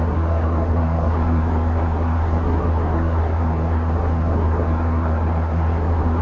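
Steady road-traffic rumble from the bridge, a continuous low drone and hiss with no single vehicle standing out.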